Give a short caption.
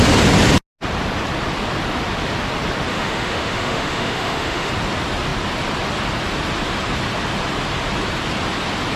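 Rushing water of a mountain waterfall cascading over boulders, a steady loud rush.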